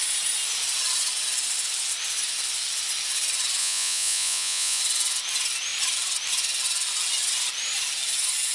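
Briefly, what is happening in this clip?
Angle grinder grinding welded thin sheet steel, a steady high-pitched grinding hiss with a few short breaks, the motor's whine climbing back up after each.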